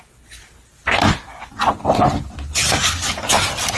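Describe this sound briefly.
Gloved hands turning the pages of a hardcover picture book.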